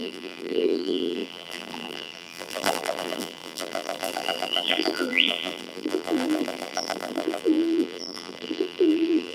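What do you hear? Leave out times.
Pigeons cooing steadily in low, soft notes.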